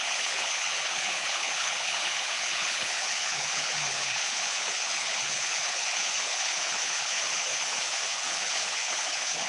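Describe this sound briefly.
Small waterfall running with a light dry-season flow, splashing steadily down a rock face into a shallow pool: an even, unbroken rush of falling water.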